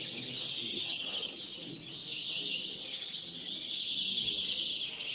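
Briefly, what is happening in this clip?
Several caged European greenfinches singing at once: a continuous, dense chorus of high, rapid twittering trills with no pause.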